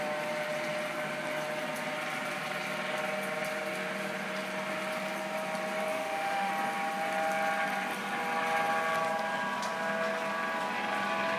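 Police helicopter flying overhead: a steady whine of several tones over rotor noise, the tones shifting slightly in pitch about halfway through as it moves.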